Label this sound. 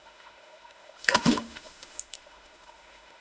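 water plop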